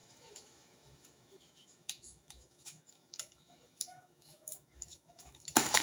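Light scattered clicks and taps of a hot glue gun and cardboard pieces being handled, then one louder brief scrape of cardboard near the end as the glued pieces are pressed together.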